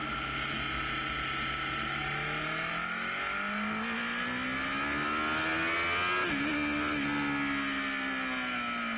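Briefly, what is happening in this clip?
Sport motorcycle's engine heard close up from its own onboard camera, revs climbing and falling as it is ridden round a track.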